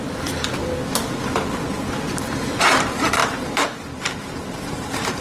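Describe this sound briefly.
Stiff plastic clamshell packaging being cut open with a knife, giving scattered crackles and sharp snaps of the plastic.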